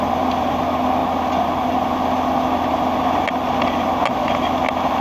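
Steady engine and road drone of a vehicle cruising on a sealed highway, with three sharp clicks or taps in the last two seconds.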